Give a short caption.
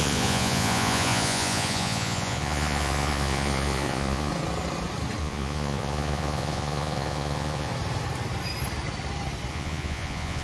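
Motorcycle tricycle's engine running under way in traffic, heard from the sidecar, its note changing several times as it speeds up and slows.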